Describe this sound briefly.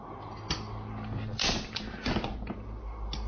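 Light clicks and knocks of small metal tools and rifle trigger parts being handled on a workbench, half a dozen scattered sharp taps.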